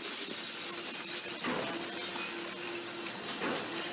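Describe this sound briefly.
A Doosan tracked excavator tearing into a brick-and-concrete building.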